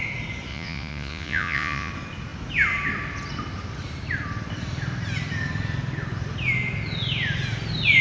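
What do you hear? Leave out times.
Outdoor ambience of many birds calling: short calls, each sliding down in pitch, overlap one another throughout over a steady low hum.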